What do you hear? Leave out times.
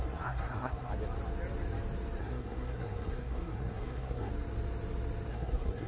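Fishing boat's engine running with a steady low drone, and men's voices calling out over it at times.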